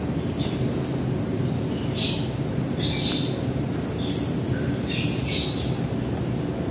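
Kitten eating chunky wet cat food from a plastic bowl, with about five short, wet chewing and smacking sounds starting about two seconds in, over a faint steady background hiss.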